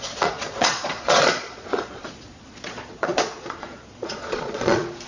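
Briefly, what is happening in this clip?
Clicks, taps and knocks of an LG BD550 Blu-ray player being handled as it is put back together.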